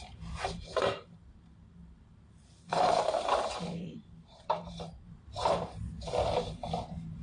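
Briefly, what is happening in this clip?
Hands kneading soft bread dough in a bowl: repeated rubbing, squishing strokes of dough against the bowl.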